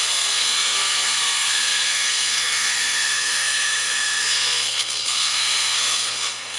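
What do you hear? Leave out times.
Electric angle grinder with a cut-off disc cutting through the steel wire of shopping carts: a loud, steady whine over harsh grinding noise.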